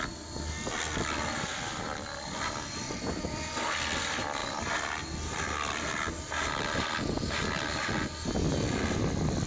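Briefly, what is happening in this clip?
Align T-REX 600 Pro radio-controlled helicopter in flight: its rotor blades whoosh and its drive whines, swelling and sweeping in pitch with each close pass.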